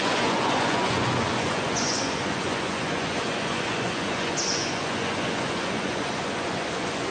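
Steady hiss of falling rain, with a short high chirp heard twice, about one and a half and four seconds in.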